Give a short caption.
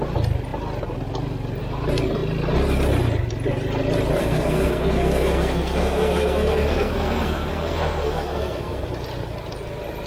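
Engine of an all-wheel-drive off-road motorcycle running while riding, its note rising and falling with the throttle, with a few short knocks from the rough track.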